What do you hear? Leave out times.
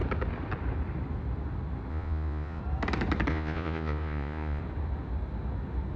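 Fireworks firing in rapid volleys of sharp pops, like machine-gun fire, from rows of pyrotechnics along a skyscraper.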